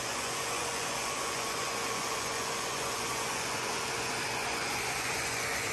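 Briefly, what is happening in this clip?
High-velocity pet grooming dryer blowing air, a loud steady rush with a faint whine, drying a wet dog's coat.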